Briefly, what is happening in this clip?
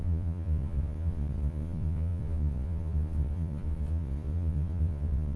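Steady low rumble of an airliner's engines and airflow heard inside the passenger cabin as the plane descends to land.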